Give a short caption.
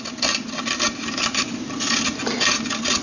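Garlic cloves rubbed quickly back and forth on a metal hand grater, a fast rasping scrape.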